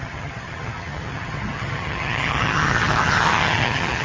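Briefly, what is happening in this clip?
Traffic on a busy road: a steady rush of passing vehicles.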